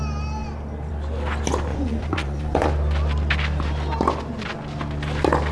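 Sharp knocks of a tennis ball on a clay court, about one every second or so, over a steady low hum. A short wavering high-pitched call is heard at the very start.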